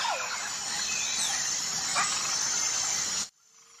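Outdoor ambience: a steady hiss with a few faint chirps, cutting off abruptly about three and a half seconds in to near silence.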